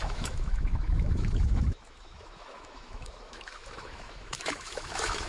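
Wind buffeting the camera microphone in gusts, dropping away suddenly about two seconds in and picking up again near the end. About four and a half seconds in there are two sharp clicks close together, then a short hiss.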